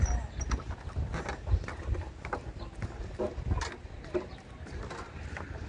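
Footsteps on the wooden planks of a lake dock, a series of irregular knocks, with wind rumbling on the microphone.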